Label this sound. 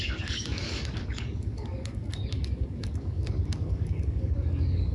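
babbler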